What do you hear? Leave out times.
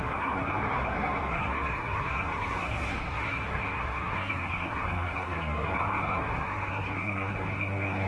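Steady, high-pitched chorus of calling frogs.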